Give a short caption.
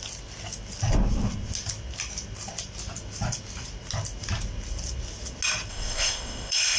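Metal fork scraping and tapping against a ceramic dish while mashing and mixing a soft potato mixture, in irregular clicks and scrapes with a few sharper taps.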